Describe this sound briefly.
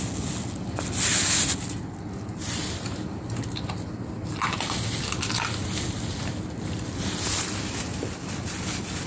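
A dog biting and crunching on a small gutted red snapper.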